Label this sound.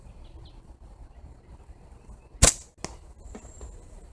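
slingshot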